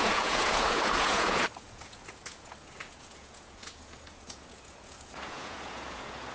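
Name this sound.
pouring water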